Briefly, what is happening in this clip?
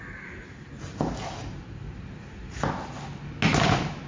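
Kitchen knife cutting tomatoes on a wooden cutting board, with several sharp knocks of the blade striking the board at irregular intervals.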